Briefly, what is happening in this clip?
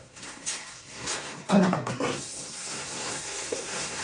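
Kitchen clatter of dishes, pots and utensils being handled.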